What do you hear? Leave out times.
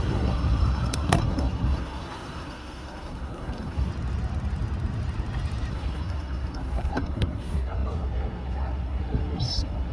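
Road traffic passing through a wide intersection.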